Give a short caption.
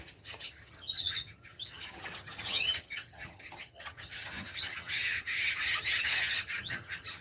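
A cage of domestic canaries giving many short, high chirps.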